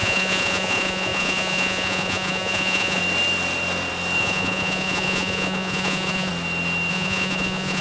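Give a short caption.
Jet ski engine running steadily at low power, its jet pump clogged by a jellyfish, so the craft limps along.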